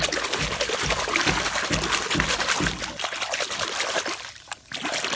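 Water splashing as a hand swishes a small plastic toy back and forth to rinse off the mud. Quick repeated strokes for about three seconds, then lighter splashing that fades out near the end.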